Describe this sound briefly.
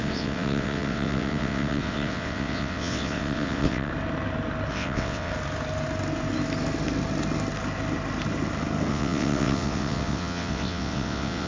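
Boat motor running steadily.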